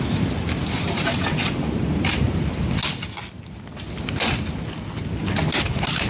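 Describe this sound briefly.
Dry sticks and branches being snapped and broken by hand, with twigs dragging and rustling over pebbly ground: a long run of irregular sharp cracks between the rustling.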